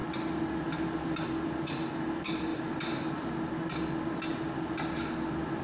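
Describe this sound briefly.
Spatula clanking and scraping against a wok during stir-frying.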